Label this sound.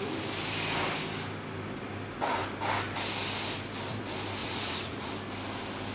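dental handpiece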